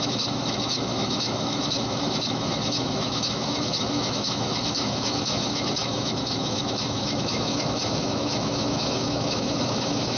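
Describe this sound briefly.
Monarch lathe running while a cutting tool takes a facing cut on a heat-treated and tempered 4140 steel sheave, a steady scraping cut over the machine's hum.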